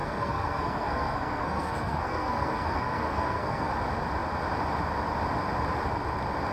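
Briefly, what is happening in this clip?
Onboard sound of a radio-controlled P-51D Mustang model in flight: the motor and propeller whine steadily, the pitch sagging slightly and recovering, over a steady rush of wind past the airframe.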